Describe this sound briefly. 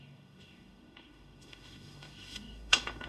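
Handling noise from a phone and a sheet of paper: scattered clicks and rustles.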